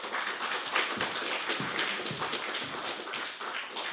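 Audience applauding: many hands clapping at once, starting abruptly and dying away near the end.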